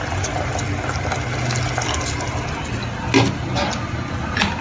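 Pot of pork adobo simmering on the stove, a steady low bubbling. A sharp knock comes a little over three seconds in, with a lighter one near the end.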